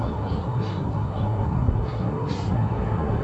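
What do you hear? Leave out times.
Birds calling at dawn: scattered short chirps and calls, a few louder, harsher ones standing out.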